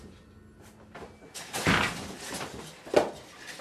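A closet door being handled: a rustle and knock about two seconds in, then one sharp knock a second later.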